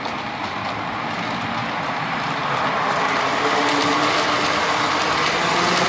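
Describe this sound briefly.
Dapol N gauge HST-P model train running past on the layout track.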